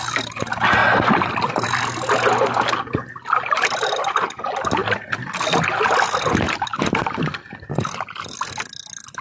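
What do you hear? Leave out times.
Water lapping and splashing against the hull of a small paddle-powered outrigger canoe, with irregular small knocks and clicks.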